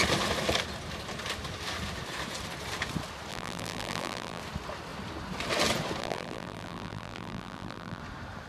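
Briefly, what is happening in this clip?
John Deere excavator's diesel engine running steadily while its bucket and thumb grab and crush a pile of house-demolition debris.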